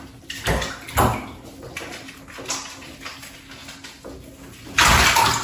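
Hand splashing and scooping shallow bathwater in a bathtub while washing a beagle puppy's back feet: a few short splashes, the loudest about four and a half seconds in.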